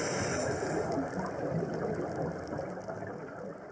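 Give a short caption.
Scuba diver breathing through a regulator underwater: long bubbling, gurgling exhalations alternate with short hissing inhalations several times.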